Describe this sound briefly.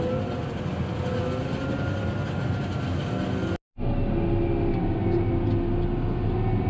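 Case IH tractor engine running steadily under load, heard from inside the cab, with a John Deere self-propelled forage harvester chopping corn close alongside; the engine tones waver slightly.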